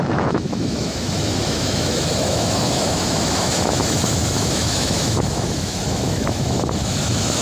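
Sea surf: waves breaking and washing up the sand in a continuous rush, with wind buffeting the microphone.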